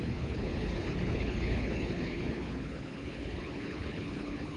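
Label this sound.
steam locomotive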